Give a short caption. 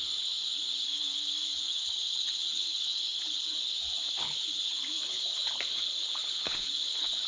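Steady, high-pitched chorus of insects trilling without a break, with scattered soft footsteps through grass.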